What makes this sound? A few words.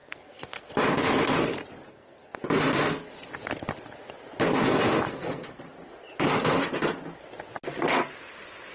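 stones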